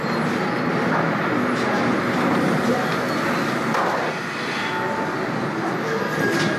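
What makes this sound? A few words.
sawmill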